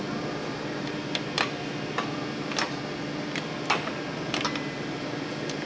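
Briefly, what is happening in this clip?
Irregular sharp metallic clinks and knocks, about a dozen, from hand tools working on a starter motor's fixings, over a steady background hum.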